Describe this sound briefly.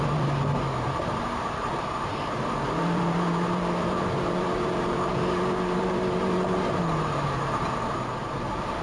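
Car engine and tyre road noise heard from inside the cabin at freeway speed.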